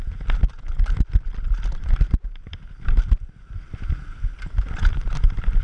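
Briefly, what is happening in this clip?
Scott Gambler 720 downhill mountain bike ridden fast over rough dirt trail: wind buffeting the microphone under dense, irregular rattles and knocks from the bike's chain, frame and suspension.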